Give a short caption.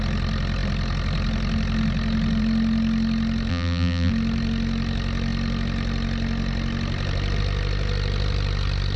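A 1979 Allis-Chalmers 715B backhoe's diesel engine runs steadily while its front loader bucket pushes snow.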